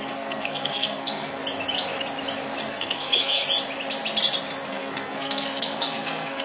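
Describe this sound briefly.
Goldfinch singing.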